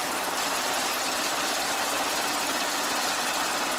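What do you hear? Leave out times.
Rice combine harvester running loud and steady close by, its engine and threshing and feed mechanism turning while the cutting header is choked with lodged rice stalks.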